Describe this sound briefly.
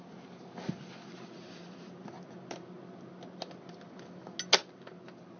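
Keys, locks and metal door panels rattling and clicking in quick bursts as a fruit machine's main door and coin-box door are unlocked and opened, over a steady low hum.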